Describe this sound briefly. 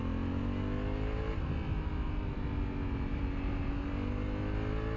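Honda Africa Twin parallel-twin engine pulling hard under a riding rider.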